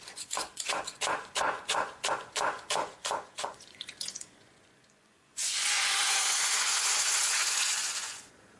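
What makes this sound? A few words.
knife chopping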